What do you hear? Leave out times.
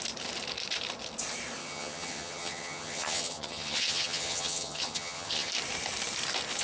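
Aerosol spray-paint can hissing in repeated bursts of varying length as letters are sprayed, with short pauses between strokes and a few sharp clicks.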